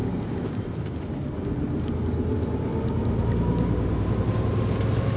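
Renault Trucks T 460 tractor unit's diesel engine, heard from inside the cab while driving, a steady drone that grows gradually louder and slightly higher in pitch over the last few seconds as the truck pulls along.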